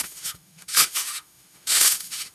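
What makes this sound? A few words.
snow shovel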